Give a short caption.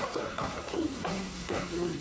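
Kitchen utensils knocking against a pot and dishes.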